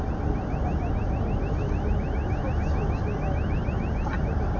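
Airfield ambience: a steady low rumble of jet aircraft flying the aerobatic display, with a fast high chirp repeating about six times a second.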